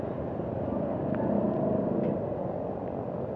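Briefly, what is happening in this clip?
Street traffic on a wet road: an even, steady rumble of engines and tyres, swelling a little as vehicles pass.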